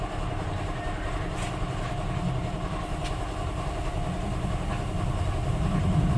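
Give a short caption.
A steady mechanical hum, like a motor or engine idling, with a few faint ticks and taps scattered through it.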